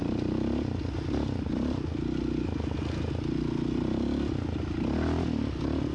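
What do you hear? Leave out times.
Single-cylinder sport quad engine running steadily, its pitch rising and falling slightly with small throttle changes.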